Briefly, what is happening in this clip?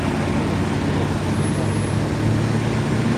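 A slow queue of cars rolling past close by, their engines running with a steady low hum and no revving.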